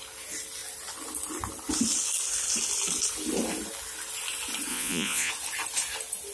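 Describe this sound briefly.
Wooden spatula stirring egg and ridge gourd curry in a nonstick kadai: soft, irregular scrapes and knocks.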